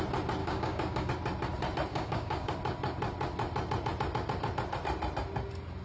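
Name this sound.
excavator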